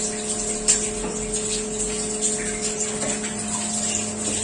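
Gas oven running while it bakes: a steady low hum with a few faint, irregular ticks.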